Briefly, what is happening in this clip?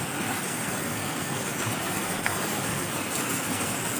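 Steady rush of flowing river water.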